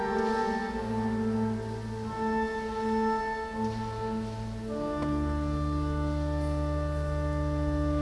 03 Antonio Vivaldi_ Adagio in D mol (Arranged for organ by J.S. Bach)